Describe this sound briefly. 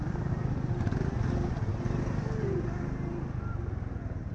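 Motorcycle engine running as the bike rides over a rough gravel road, with a steady low rumble.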